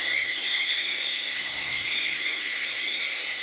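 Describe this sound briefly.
Handheld gas torch burning with a steady hiss as it heats soldered copper joints to sweat out the old zone valve.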